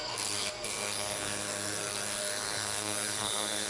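Electric tattoo machine running with a steady buzz.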